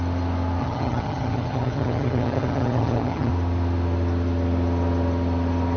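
A steady low machine hum, like a fan or small motor running, with several held tones above a strong low drone and a light hiss; it does not change.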